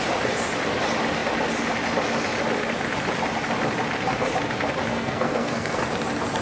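Metro station escalator running: a steady mechanical rumble and clatter with a faint steady hum underneath.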